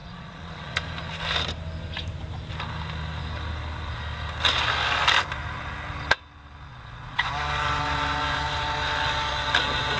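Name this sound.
RC truck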